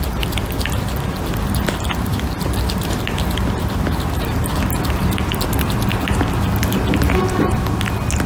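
A cat faintly licking soft food from a glass dish: small, scattered clicks of its tongue and mouth.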